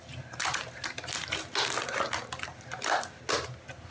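Slime being squished, pressed and stretched by hand against a tile floor, giving irregular sharp clicks and pops, a few each second.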